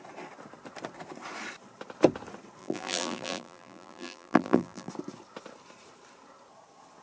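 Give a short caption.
Plastic clicks, knocks and rubbing from a car's overhead sunglass holder and its hinge fasteners being handled. The sounds come in two busy stretches, each with a few sharp clicks standing out over rustling.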